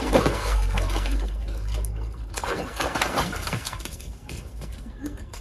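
Water splashing and trickling in two bursts, with a dove cooing low near the end.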